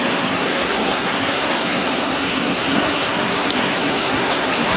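Mountain stream flowing: a steady, even rush of water.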